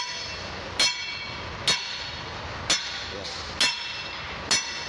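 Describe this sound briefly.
Hammer blows on steel at the worn wear plate of a concrete pump's S-valve, as its fixing screws are knocked loose.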